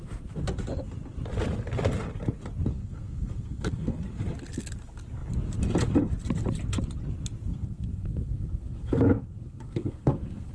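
Wind rumbling on the microphone aboard a small boat, with scattered knocks and handling noises from gear and the deck, the loudest knock about nine seconds in.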